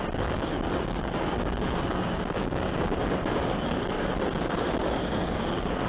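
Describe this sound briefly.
Motorcycle riding at a steady speed: wind rushing over the microphone, with the engine of a Kawasaki ZX-6R inline-four sport bike running steadily under it.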